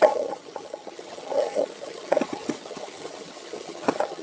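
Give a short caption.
Cooking pots being scrubbed by hand in shallow river water: irregular scraping and rubbing strokes with scattered short knocks of the pots.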